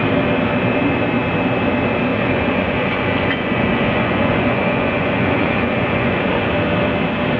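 Diamond 12CSJ Swiss-type CNC automatic lathe cutting metal: a steady machining noise with a thin, steady high whine running through it.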